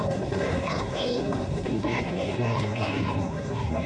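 High-pitched voices of children calling and chattering, heard over the general noise of the street.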